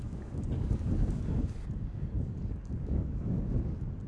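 Wind buffeting the microphone outdoors: an uneven low rumble that rises and falls.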